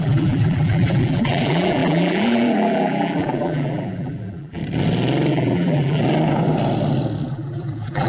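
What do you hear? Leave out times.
Rally cars driven hard one after another through tight bends, among them air-cooled Porsche 911 flat-sixes and a Peugeot 206. Their engines rev up and fall away again and again through gear changes and lifts, with tyre squeal.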